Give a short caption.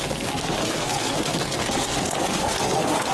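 Hail and heavy wind-driven rain pelting a car: a dense rattle of many small impacts over a steady rush.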